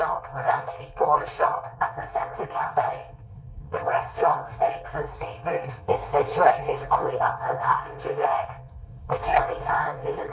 Transbaltic Ferry Rostock - Gedser
not only due to its scenic view into the plumb grey sea but also to the lustbringing opportunities onboard, a ferry ride is probably one among the most beautiful things life can offer...